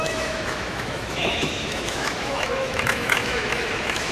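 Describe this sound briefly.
Indistinct voices over the steady background of a badminton arena hall.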